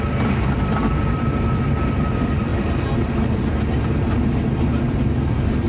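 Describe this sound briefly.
Cessna 172 light aircraft's piston engine and propeller, a steady loud drone heard from on board during the landing.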